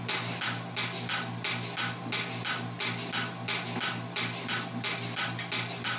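Simple Pulse goat milking machine running: its pulsator clicks evenly about twice a second over the steady hum of the vacuum pump.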